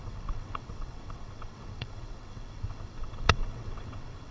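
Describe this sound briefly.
Fatbike rolling over a bumpy grass trail.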